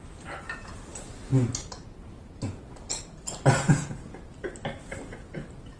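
Close-up mouth sounds of a man eating and drinking: chewing, swallowing and sipping through a straw, with scattered small clicks. There are two short hums, the louder one about four seconds in.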